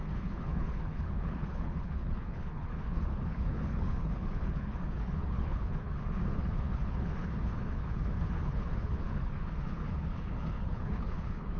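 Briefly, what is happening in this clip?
Heavy truck driving at a steady speed: a continuous low engine rumble mixed with road and tyre noise, unchanging throughout.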